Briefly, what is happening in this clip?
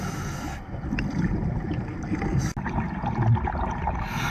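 Scuba diver breathing through a regulator underwater.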